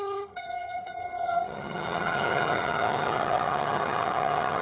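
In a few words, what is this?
train horn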